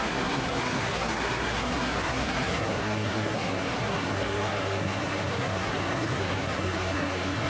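Steady rain falling, heard as an even hiss with no breaks.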